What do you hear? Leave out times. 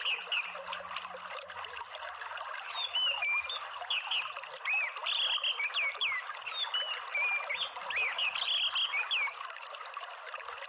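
Orange-headed thrush singing bursts of quick, varied whistled phrases with short pauses, over a steady sound of running water.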